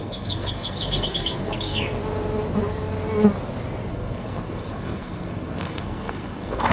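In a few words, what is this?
trill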